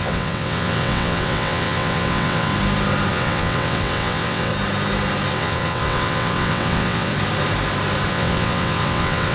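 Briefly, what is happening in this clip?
Microwave oven running with a steady hum.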